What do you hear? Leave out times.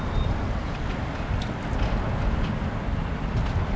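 Wind rushing over the microphone of a camera on a moving bicycle, mixed with the steady noise of road traffic running alongside.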